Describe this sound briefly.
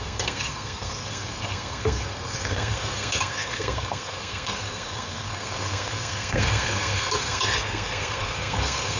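Onion-tomato masala sizzling in hot oil in a stainless steel pot as boiled mutton pieces are added and fried in it, with sharp clinks of a metal spoon against the pot as it is stirred.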